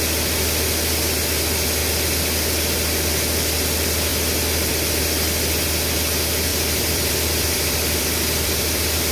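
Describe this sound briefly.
An engine idling steadily, with a steady hiss over it.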